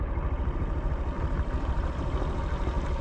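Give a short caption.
Motorcycle engine running steadily, with a low rumble and a few faint clicks.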